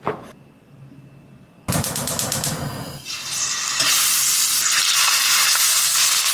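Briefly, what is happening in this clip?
Pieces of pollock roe sizzling in hot oil in a frying pan.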